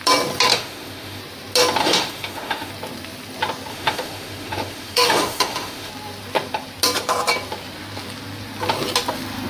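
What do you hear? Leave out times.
A metal spatula tossing and scraping noodles in a hot wok.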